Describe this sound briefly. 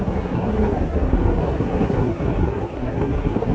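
Steady wind buffeting the microphone over the road and engine noise of a moving vehicle driving at speed.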